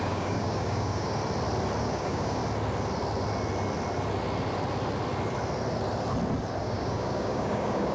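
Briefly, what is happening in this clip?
Loud, steady engine drone of a landing airplane heard from inside the cabin.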